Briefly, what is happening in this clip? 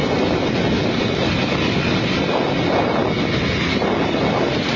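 Wind buffeting the microphone of a phone held out from a moving motorbike, over the steady running of the small motorbike's engine and tyre noise.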